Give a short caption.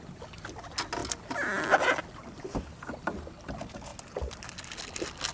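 Scattered small knocks and clicks of gear being handled in a boat.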